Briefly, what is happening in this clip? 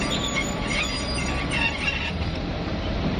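Kobelco hydraulic excavators working: engines and hydraulics run steadily under a whine.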